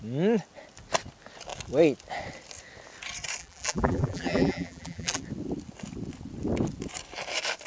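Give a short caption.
Steel shovel blade repeatedly scraping and chopping into gravelly soil, with sharp scrapes and clinks as it strikes stones and lifts earth.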